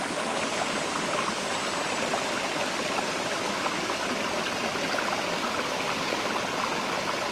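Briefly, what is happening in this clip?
Mountain river flowing: a steady, unbroken rush of water.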